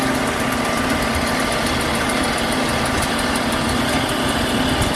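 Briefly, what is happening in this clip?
Recycling truck's engine running steadily at a constant pitch.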